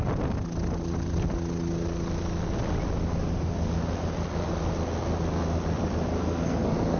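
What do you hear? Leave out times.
Helicopter running close by: the steady, loud drone of its rotor and engine, with a low pulsing beat.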